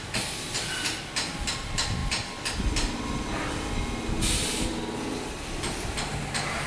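CNC vertical machining centre changing tools and moving its table: a run of sharp clicks and clunks, a short hiss of blown air about halfway through, and a steady motor hum that sets in during the last two seconds.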